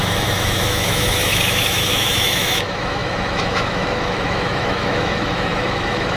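OCA debubbler pressure chamber starting up: a steady hiss of air filling the chamber over a low motor hum, cutting off sharply about two and a half seconds in. A quieter steady machine noise runs on after that while the chamber holds pressure to clear bubbles from the laminated screen.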